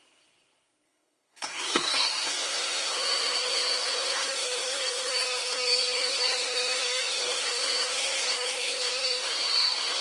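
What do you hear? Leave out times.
Vacuum cleaner motor winding down, a short silence.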